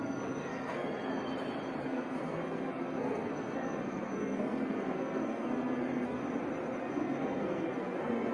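Deutsche Bahn ICE high-speed train rolling slowly along the platform, a steady rumble of running gear with a hum underneath. A faint high squeal comes briefly about a second in.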